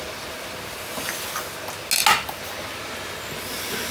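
A single sharp metallic clink about two seconds in, metal parts knocking together with a brief ring, over a faint steady hiss.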